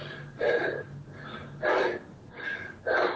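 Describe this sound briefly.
A man breathing hard from exertion during a conditioning workout.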